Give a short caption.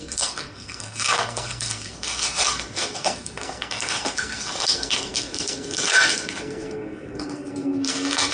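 Sublimation transfer paper and heat tape being peeled and torn off a freshly pressed tumbler: irregular crinkling and ripping of paper.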